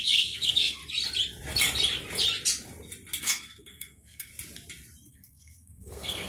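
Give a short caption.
A flock of budgerigars chirping and chattering.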